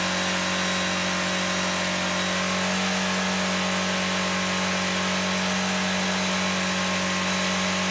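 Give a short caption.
Rotax 914 UL turbocharged flat-four aircraft engine running loud under load on a dynamometer test bench.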